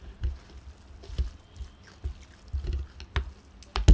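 Chow mein noodles being stirred and lifted with wooden chopsticks close to the microphone: irregular clicks and soft low knocks, the loudest a thump about four seconds in.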